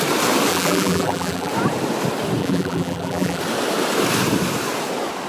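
Small Black Sea waves washing up and foaming on the shore, the surf swelling about a second in and again around four seconds, with wind buffeting the microphone.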